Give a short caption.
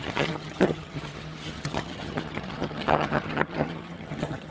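An electric fat-tire bike's tyres crunching over packed snow.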